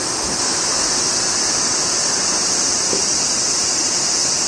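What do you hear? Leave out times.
Steady, high-pitched insect chorus.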